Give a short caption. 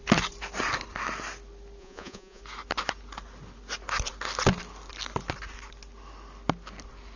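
Irregular scraping, rustling and clicking handling noise, as of the recording device rubbing and knocking against a hard surface close to the microphone. A faint steady hum runs underneath.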